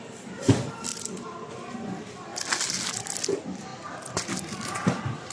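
Plastic-wrapped packs of paper being handled, the wrap crinkling, with a sharp knock less than a second in and a few softer knocks later. Faint voices in the background.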